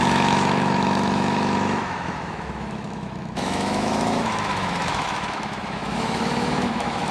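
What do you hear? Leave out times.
1931 Douglas A32's 350 cc horizontally opposed twin running, fading as it rides away.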